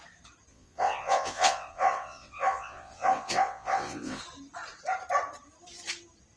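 A dog barking in quick groups of short, high yaps, again and again. A brief metallic scrape of tongs on the grill grate comes right at the start.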